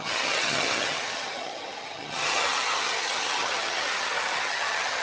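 Steam locomotive No. 5819 blowing steam out of its open cylinder drain cocks: loud hissing in two long blasts, the second starting about two seconds in.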